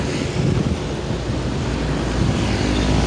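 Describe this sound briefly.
Highway traffic driving past.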